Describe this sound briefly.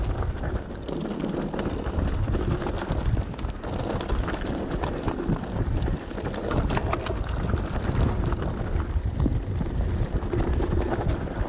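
Mountain bike riding over a gravel and dirt trail: tyres rolling over loose stones, the bike rattling, and wind buffeting the microphone.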